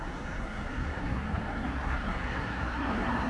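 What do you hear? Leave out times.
Outdoor road traffic: a steady low rumble.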